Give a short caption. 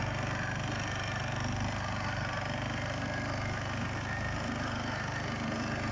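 Pasquali two-wheel walking tractor's engine running steadily under load, driving a rotary tiller through soil.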